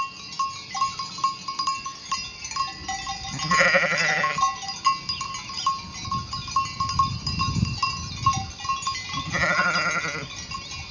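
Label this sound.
sheep bells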